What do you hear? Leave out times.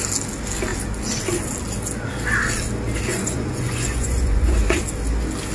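A hand kneading and squeezing a soft chicken, potato and crumb mixture in a glass bowl: faint rustling and squishing.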